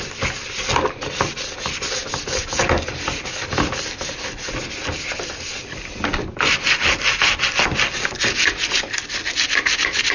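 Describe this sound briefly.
Stiff hand brush scrubbing small carpet sweeper parts in soapy water, in bursts of rapid back-and-forth strokes with short pauses between them.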